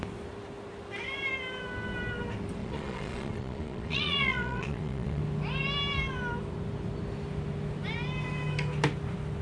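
Siamese cat meowing four times in long, drawn-out meows, some rising then falling in pitch, a cat complaining at dogs crowding her. A sharp click near the end, and a steady low hum throughout.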